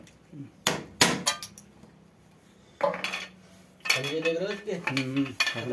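Hammer blows breaking up floor tile and a drain pipe: three sharp knocks in the first second and a half, followed by a few lighter clinks of chips.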